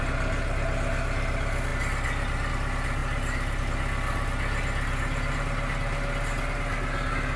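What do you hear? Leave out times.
Crawler loader's engine running steadily while the machine creeps forward on its tracks.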